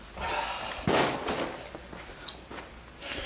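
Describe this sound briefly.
A door being shut: a rustling sweep.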